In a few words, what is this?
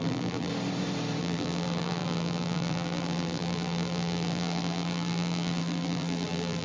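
putty spray machine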